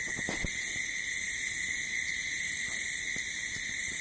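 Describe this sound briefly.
A steady, high-pitched chorus of night insects trilling.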